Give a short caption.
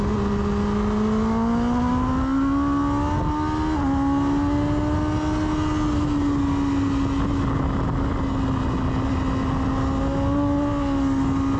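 BMW S1000RR's inline-four engine heard onboard at track pace, its pitch climbing under acceleration and falling away into corners, over steady wind rush.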